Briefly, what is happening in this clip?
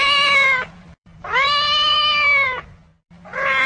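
A cat meowing.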